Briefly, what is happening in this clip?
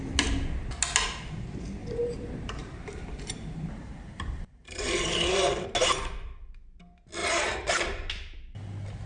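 Rasping scrape and rub strokes on a rusty knife and its wooden handle.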